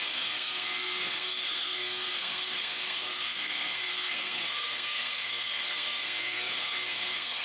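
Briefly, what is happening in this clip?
Angle grinder with a cut-off disc running at speed and cutting through the steel blade at its mounting bolt on the underside of a 1953 push lawnmower deck, its motor whine steady under the grinding.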